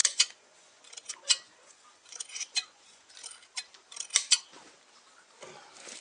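Hand shears snipping through a sheep's wool: a series of quick, irregular snips, one to three a second.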